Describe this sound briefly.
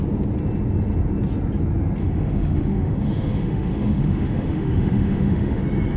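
Car driving along a highway, heard from inside the cabin: a steady low rumble of road and engine noise.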